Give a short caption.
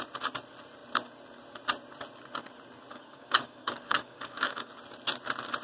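Plastic rotate-and-slide (Whip It) cylinder puzzle clicking as its layers are turned and pieces slid.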